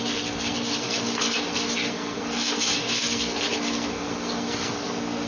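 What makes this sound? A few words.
paintbrush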